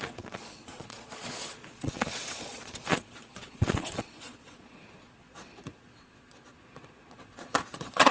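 Scissors slitting packing tape along the seam of a cardboard box: scattered snips, scrapes and rustles, a sharp knock about three and a half seconds in, and a louder burst of tearing and rustling near the end.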